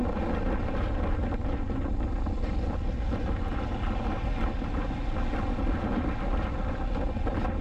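Royal Enfield Himalayan's single-cylinder engine running steadily at cruising speed, with wind rumbling on the microphone.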